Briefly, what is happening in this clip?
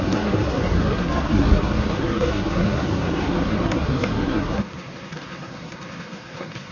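Beef cubes sizzling in a frying pan as they brown, with a few faint clicks of metal tongs turning them.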